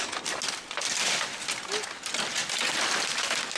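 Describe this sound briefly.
Dry, dead mimosa branches and twigs cracking and snapping underfoot as people trample and push through a thicket of them.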